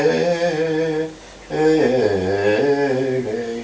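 Slow unaccompanied liturgical chant by a low voice, with long held notes. There are two phrases, with a short break about one and a half seconds in, and the second phrase sinks lower.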